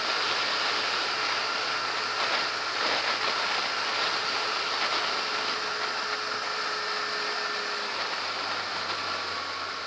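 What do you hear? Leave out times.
Yamaha XJ6S's inline-four engine under way, heard with heavy wind and road noise.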